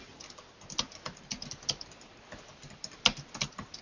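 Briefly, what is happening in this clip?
Typing on a computer keyboard: irregular, uneven keystrokes with a few sharper clicks among them.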